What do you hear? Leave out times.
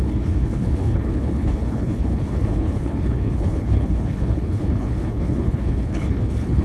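Steady low rumble of jet engine and airflow noise inside the cabin of an Airbus A320 descending on approach to land.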